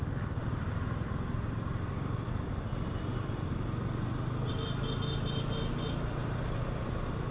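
Yamaha R15 V3's single-cylinder engine running steadily while riding slowly in traffic, mixed with road and wind noise. A quick run of about six high beeps sounds a little after four and a half seconds in.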